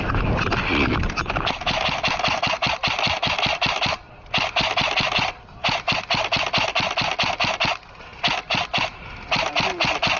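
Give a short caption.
Footsteps rustling through dry leaves.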